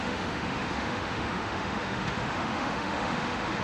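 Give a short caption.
Steady city traffic din heard from above the streets, an even wash of road noise with a steady hum running through it.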